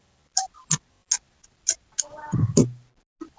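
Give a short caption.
Computer keyboard typing: irregular, sharp key clicks.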